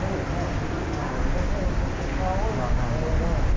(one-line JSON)
{"title": "R. Direita, Angra do Heroísmo, Portugal - Jardim Duque da Terceira", "date": "2019-11-08 09:56:00", "description": "These recordings are part of the Linschoten Workshop, a work done with the students of the Francisco Drummond school of eighth year.\nA sound landscape workshop with which a mapping has been made walking the city of Angra do Heroísmo, a world heritage site, through the Linschoten map, a map of the XVi century, which draws the Renaissance city. With the field recordings an experimental concert of sound landscapes was held for the commemorations of UNESCO. 2019. The tour visits the city center of Angra. Jardim Duque da Terceira, Praça Velha, Rua Direita, Rua São João, Alfandega, Prainha, Clube Náutico, Igreja da Sé, Igreja dos Sinos, Praça Alto das Covas, Mercado do Duque de Bragança-Peixeria.\nRecorded with Zoom Hn4pro.\n*The garden workers talking.", "latitude": "38.66", "longitude": "-27.22", "altitude": "28", "timezone": "Atlantic/Azores"}